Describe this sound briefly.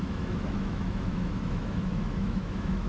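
Loud, steady machinery hum and rumble with a constant low drone.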